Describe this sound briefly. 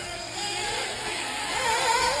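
Several 1/8-scale nitro RC buggy engines revving as they race, overlapping high-pitched whines rising and falling with the throttle.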